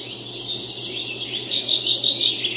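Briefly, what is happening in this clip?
Woodland birdsong: several small birds singing and chirping.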